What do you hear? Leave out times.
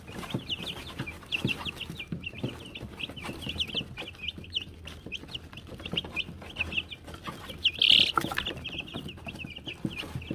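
A brood of Wyandotte chicks peeping continuously, many short high chirps overlapping.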